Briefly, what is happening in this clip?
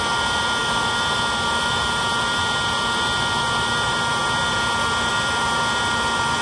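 Electric heat gun running.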